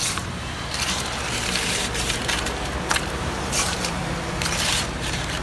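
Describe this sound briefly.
Ice cubes being scooped out of a cooler bucket into a plastic cup, with irregular clattering and crunching of ice.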